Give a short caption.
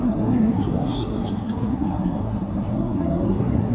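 Birds calling from a roost tree by the water: short high chirps and squawks scattered throughout, over a steady low rumble.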